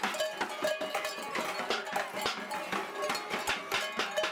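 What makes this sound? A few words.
bell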